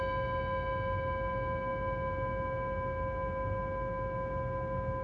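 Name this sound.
bell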